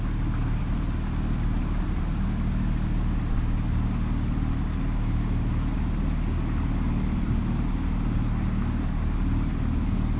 On the World Listening Day of 2012 - 18th july 2012. From a soundwalk in Sollefteå, Sweden. Boats in the river Ångermanälven in Sollefteå. WLD
Sollefteå, Sweden, 18 July 2012